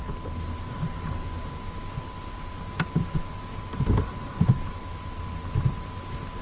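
Scattered muffled taps and knocks of typing on a computer keyboard, with one sharper click a little before the middle, over a faint steady high tone.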